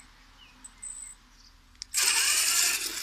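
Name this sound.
RC truck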